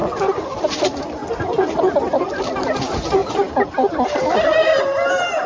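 A large flock of chickens clucking and chattering constantly while feeding, with a rooster crowing once, a long drawn-out call, in the second half.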